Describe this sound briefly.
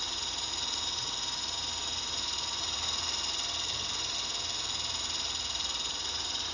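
Handheld electric stick mixer with a whisk attachment whipping egg whites into meringue, its motor running with a steady whine. The power has been turned up as the whites thicken.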